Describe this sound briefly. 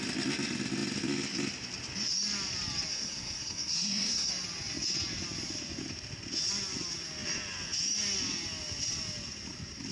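Motocross dirt bikes running on a dirt track.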